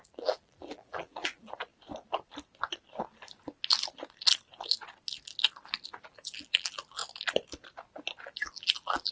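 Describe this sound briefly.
Close-miked eating of a large salmon nigiri: a bite into the raw salmon and rice.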